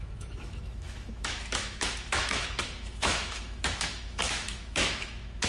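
A run of about fifteen irregular light taps and knocks, the loudest about three seconds in, over a low steady hum.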